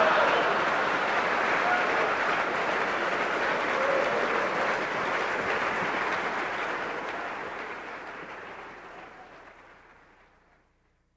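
Audience applauding after a successful mind-reading reveal, loud at once and then dying away over the last few seconds to silence.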